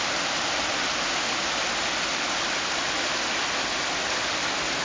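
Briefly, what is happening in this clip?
Steady rush of river water running over rocks and small ledges in shallow rapids at low water.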